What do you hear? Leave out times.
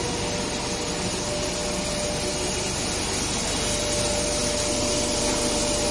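TPE underwater pelletizing extrusion line running.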